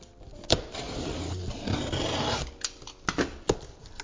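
Utility knife slicing through the packing tape along the top seam of a cardboard box: a click, then about two seconds of continuous scraping as the blade runs along the seam. This is followed by scattered clicks and rustles of the cardboard flaps being handled.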